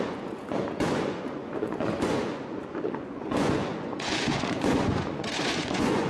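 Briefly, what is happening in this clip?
Aerial fireworks barrage: shells launched and bursting in quick succession, the booms following one another closely without a break.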